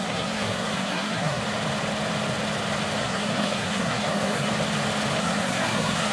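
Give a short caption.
CLAAS Lexion 8600 TerraTrac combine harvesting soybeans. Its 12.8-litre MAN D26 diesel runs with a steady hum under the rush of the threshing machinery and draper head.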